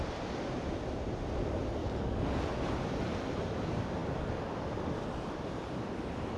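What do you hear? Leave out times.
Sea surf washing against the shore in a steady rush, with wind buffeting the microphone.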